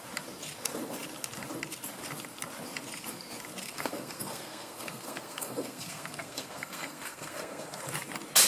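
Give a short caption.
Footsteps walking over a floor strewn with grit and debris: irregular steps with small crunches and clicks.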